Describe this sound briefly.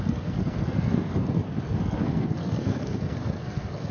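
Wind buffeting the microphone of a camera on a moving bicycle, a loud steady rumbling rush.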